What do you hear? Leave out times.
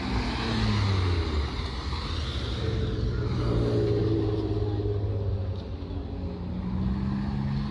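Passenger cars driving past one after another close by, their engines pulling away with rising pitch, along with tyre noise on asphalt.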